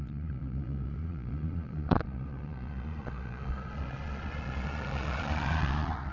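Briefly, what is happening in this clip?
Wind rumbling on the microphone.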